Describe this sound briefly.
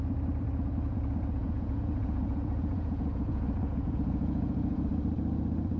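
Harley-Davidson CVO Wide Glide's V-twin engine running steadily under way.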